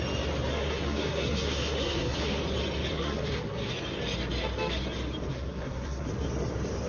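Crawler bulldozer's diesel engine running steadily under a dense, even mechanical rumble.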